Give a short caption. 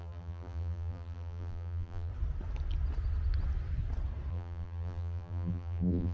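Footsteps of a person walking on a path over a steady low rumble.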